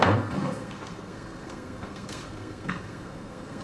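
A few faint, sharp clicks and taps at irregular intervals as the unscrewed metal casing of a car power inverter is handled on a desk.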